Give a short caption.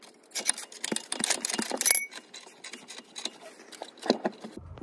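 Two long runs of rapid ratchet clicking while the transmission is raised on its jack.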